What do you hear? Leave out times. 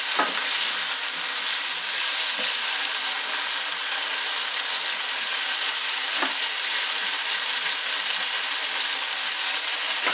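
Pork balls sizzling as they fry in garlic butter in a frying pan, a steady hiss throughout. A few light knocks of a wooden spatula in the pan as they are turned.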